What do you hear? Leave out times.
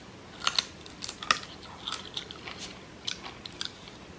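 Chewing and biting of lemon pepper chicken wings.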